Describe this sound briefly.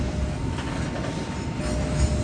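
Long container freight train of flatcars rolling steadily past on the rails.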